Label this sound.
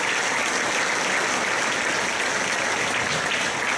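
applause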